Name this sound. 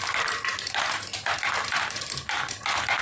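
marbles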